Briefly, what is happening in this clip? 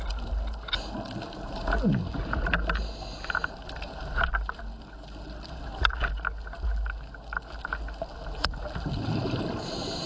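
Scuba regulator breathing underwater.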